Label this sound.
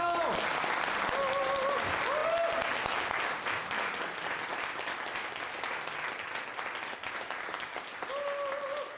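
audience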